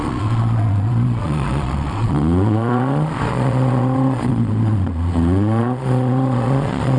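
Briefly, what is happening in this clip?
Rock-crawling buggy's engine revving in repeated bursts as it climbs a rock ledge under load.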